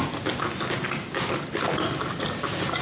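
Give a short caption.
Close-up sounds of a person chewing and biting food, with irregular small wet mouth clicks.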